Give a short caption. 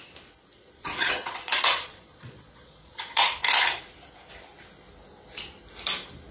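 Metal potato ricer clinking and clanking irregularly as boiled potatoes are pressed through it, with sharp metal knocks scattered through.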